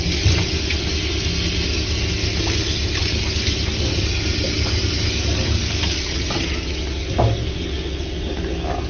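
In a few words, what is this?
water sprayer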